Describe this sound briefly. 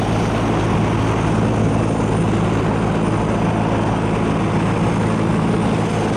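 Bell 412EP helicopter hovering and moving low and close, its twin-turboshaft engines and four-blade main rotor running steadily.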